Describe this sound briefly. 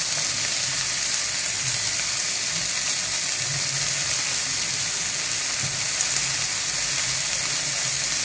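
Bean sprouts and quail eggs sizzling in a hot steel wok as a metal spatula stirs and scrapes them.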